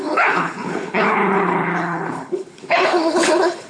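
Miniature schnauzer growling in rough play, with one long growl lasting about a second and a half, followed by shorter higher vocal sounds. It is a play growl, not aggression.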